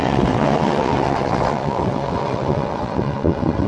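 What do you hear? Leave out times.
Rajdhani Express passenger coaches rushing past at speed, their wheels clattering over the rails.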